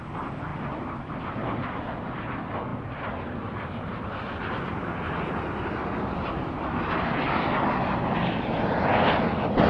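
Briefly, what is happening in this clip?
MiG-21's R-11 turbojet running in a flyby, growing steadily louder.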